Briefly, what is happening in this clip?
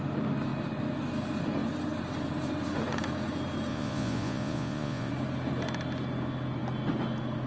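Diesel railcar heard from inside the passenger cabin while running.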